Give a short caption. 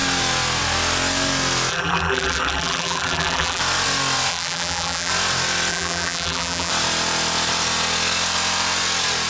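Ford F-150 engine running with limestone mixed into its oil, being run to destruction.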